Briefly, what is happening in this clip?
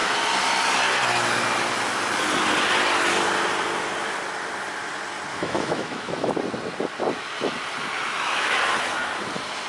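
Jet airliner engines on landing approach and touchdown: the engine noise swells and fades several times, with scattered brief crackles.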